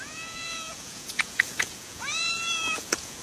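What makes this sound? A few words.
kitten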